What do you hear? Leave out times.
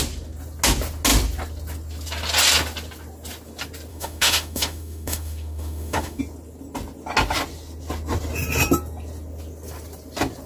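Irregular knocks, taps and clacks of hand work, sometimes in quick runs of several strikes, over a steady low hum.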